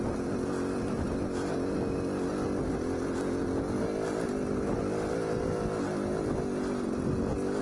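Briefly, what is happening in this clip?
Dirt bike engine with a freshly rebuilt top end, still in its break-in hours, running continuously as the bike climbs a rocky trail. Its pitch rises and falls with the throttle.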